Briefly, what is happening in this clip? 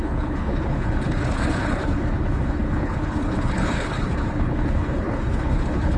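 The engine of a 1964 Kenworth self-loading log truck idling steadily.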